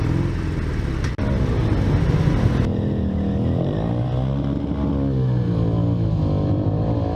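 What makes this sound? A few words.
motorcycle engine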